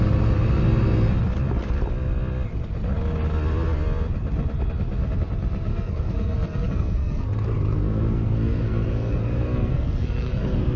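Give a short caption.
Simson moped's two-stroke single-cylinder engine running under load, heard up close from onboard. Its pitch rises and falls with the throttle.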